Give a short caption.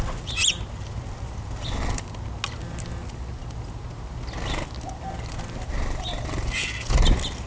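Small songbirds at a seed feeder.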